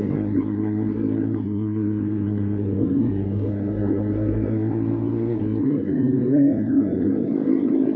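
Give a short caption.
Honda MSX125 (Grom) single-cylinder four-stroke engine running under way on the road. Its revs dip and climb back several times as the throttle is eased and opened again.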